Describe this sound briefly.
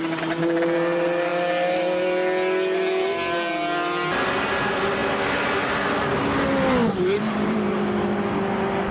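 Ferrari 360 Challenge Stradale 3.6-litre V8 engines accelerating hard past on the road, the pitch holding or climbing in each gear and dropping sharply at each upshift, over and over. Sharp cracks come at several of the shifts.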